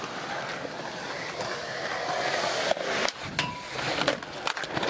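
Skateboard wheels rolling on concrete, then from about three seconds in a series of sharp clacks as a board pops onto a concrete ledge and grinds along it.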